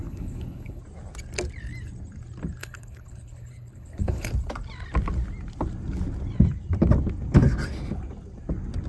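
Water lapping and splashing against the plastic hull of an Old Town kayak as it moves, with scattered light knocks on the hull and a few louder splashy stretches in the second half.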